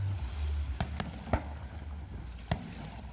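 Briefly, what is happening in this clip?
Fireworks shells bursting in the distance.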